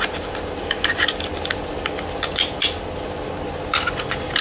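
Light plastic clicks and taps from handling a gamepad controller and its clip-on phone stand, scattered irregularly, with a few sharper clicks in the second half.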